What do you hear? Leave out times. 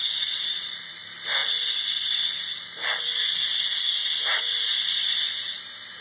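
HO scale model steam locomotive's sound system blowing off steam.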